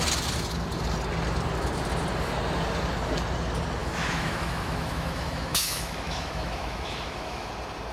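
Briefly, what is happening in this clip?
Diesel-electric freight locomotive running as a light engine moving away.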